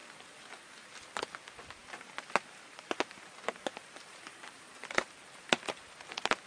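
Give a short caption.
Light rain falling: irregular sharp drips and taps over a steady soft hiss.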